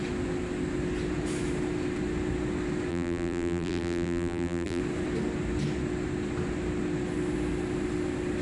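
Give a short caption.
EMU3000 electric multiple unit standing at the platform, its onboard equipment humming steadily with one constant low tone. A few faint clicks sound over the hum.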